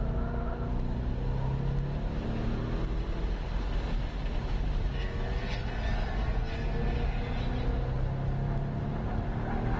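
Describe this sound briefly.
Ford Mustang GT's 5.0-litre V8 heard from inside the cabin while being driven hard on track, its pitch climbing under acceleration and dropping off several times, over steady road and wind noise.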